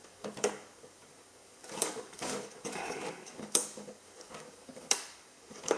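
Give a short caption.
A thin clear plastic RC car body being handled and flexed, with irregular crackles, rustles and taps as masking tape is pressed along its edges.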